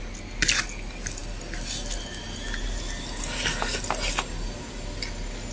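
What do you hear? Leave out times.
A person chewing a mouthful of pork curry and rice close to the microphone, with many irregular small mouth clicks over a steady low hum.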